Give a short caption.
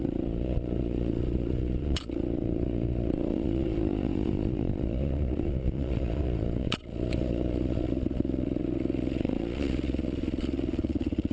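Honda XR400's air-cooled single-cylinder four-stroke engine running steadily under load as the dirt bike is ridden over a rough trail.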